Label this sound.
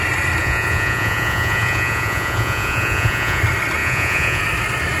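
model locomotive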